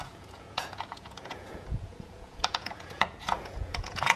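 Radiator pressure cap being twisted off the coolant tank's plastic filler neck: a string of light clicks and ticks with a couple of dull knocks. There is no hiss of escaping pressure, as the engine has only run briefly and is not hot.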